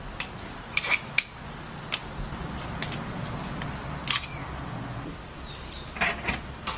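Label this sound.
hose fittings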